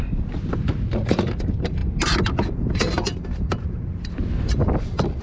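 Irregular knocks, taps and rustles of a summer flounder being handled and laid on a measuring board aboard a plastic fishing kayak, over a steady low rumble of wind on the microphone.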